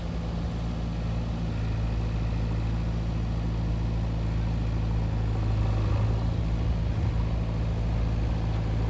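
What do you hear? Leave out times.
Diesel machinery engines running steadily at a worksite, with a tractor hydraulically tipping a trolley load of soil.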